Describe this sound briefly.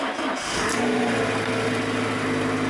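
Fiat Brava 1.6 16V four-cylinder petrol engine cold-started in deep frost.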